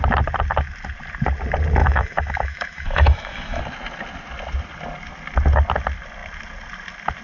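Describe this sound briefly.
Underwater sound picked up by a submerged camera while spearfishing: water rushing and sloshing past the camera in swells.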